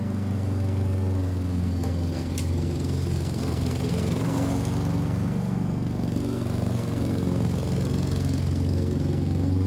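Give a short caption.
Walk-behind petrol lawn mower running steadily while cutting grass.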